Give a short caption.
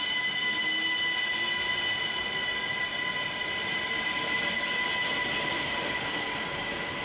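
ÖBB Cityjet (Siemens Desiro ML) electric train pulling out of an underground station. Its traction motors whine, rising in pitch as it accelerates.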